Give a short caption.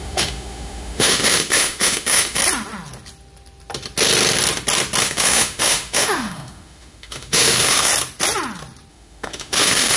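Impact wrench hammering the wheel's 21 mm lug nuts loose in about five short bursts, most ending in a falling whine as the tool spins down.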